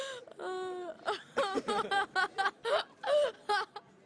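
A person laughing in quick, short repeated bursts, with a long drawn-out vocal sound about half a second in.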